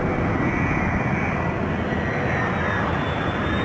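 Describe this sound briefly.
F-16 fighter jet's turbofan engine on landing approach.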